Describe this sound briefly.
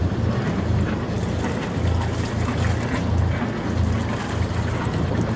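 Wind buffeting the microphone over the wash of the sea.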